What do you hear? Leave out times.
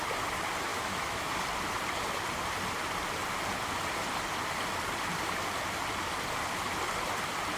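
Waterfall crashing down and cascading over rocks: a steady, dense rush of water, close to the microphones.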